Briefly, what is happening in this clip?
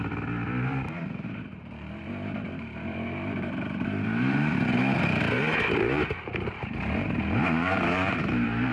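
Dirt bike engine revving up and down through the throttle on a tight trail, growing loud several times as the bike passes close and fading between passes.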